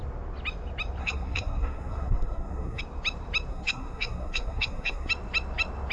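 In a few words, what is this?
birds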